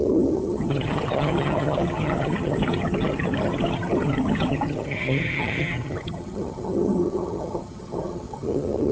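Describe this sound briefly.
Scuba diver breathing through a regulator underwater.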